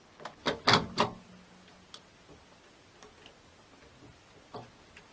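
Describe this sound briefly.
Parts of a mini lathe's poly-V belt drive being fitted by hand: a few faint clicks and light knocks of metal parts.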